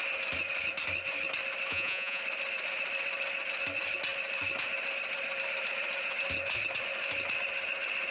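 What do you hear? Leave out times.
A 5 HP Bovaird and Seyfang hot-tube-ignition oil field gas engine running without a silencer. Its exhaust beats come irregularly, in groups of two or three with short gaps, along with sharp mechanical clicks. A steady high whine lies over it.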